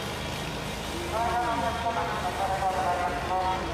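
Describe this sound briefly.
Voices calling out across a ballpark in several drawn-out phrases, over a steady low engine drone.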